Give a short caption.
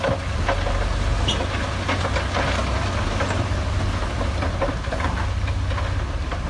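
Heavy diesel earthmoving machinery running with a steady low engine drone.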